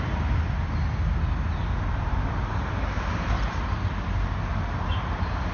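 Steady outdoor background noise: a low rumble under a soft hiss, with a couple of faint, short high sounds in the middle.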